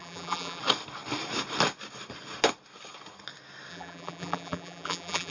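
Hands opening a cardboard shipping box: scraping and rustling at the packing tape and cardboard, with a few sharp clicks and taps.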